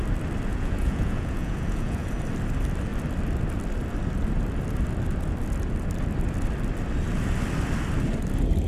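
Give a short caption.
Wind rushing over an action camera's microphone as a tandem paraglider flies: a loud, steady low rumble of airflow.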